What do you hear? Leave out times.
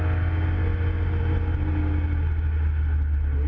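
Nissan Skyline GT-R (KPGC10) S20 straight-six engine running hard on track, heard from inside the cabin, its pitch shifting as the revs change through a corner.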